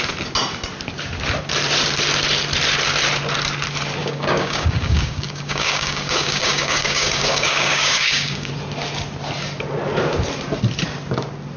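A sheet of baking parchment crackling and rustling as it is handled, cut with scissors and spread over a baking tray. The crackling is loudest towards the end and stops suddenly about seven and a half seconds in.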